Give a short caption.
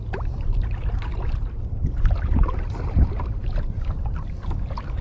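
Kayak paddle strokes in lake water.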